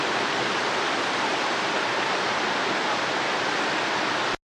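Steady rushing of a small waterfall pouring over rock into a pool, heard close. The sound cuts out completely for a moment near the end, then comes back.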